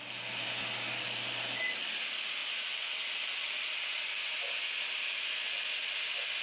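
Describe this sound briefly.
Ground venison and sausage sizzling steadily in a nonstick frying pan over medium heat.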